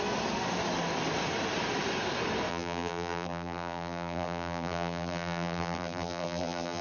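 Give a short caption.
Milan Peter Witt streetcars running over street track, their steel wheels clattering on the rails and squealing high through the curves of a junction, amid city traffic.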